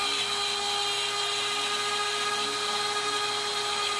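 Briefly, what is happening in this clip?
Small Harbor Freight router on an MPCNC, running loud and steady as a dull two-flute upcut spiral bit helically plunges into aluminum.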